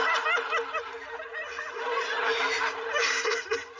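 Studio audience laughing at a sitcom punchline. The laughter is loud at first, dies down over the first second, and thins into scattered chuckles and short bursts.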